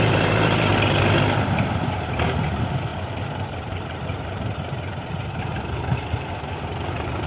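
Belarus tractor diesel engine running hard with a loud steady drone, then dropping to a quieter, rough idle a little under one and a half seconds in.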